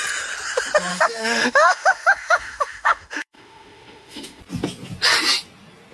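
A person laughing in quick, high-pitched bursts for about three seconds. About five seconds in comes a short rustle.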